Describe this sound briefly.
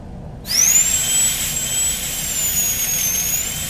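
Corded pen-shaped handheld electric tool whining at a high pitch as it cleans a wet stone sculpture.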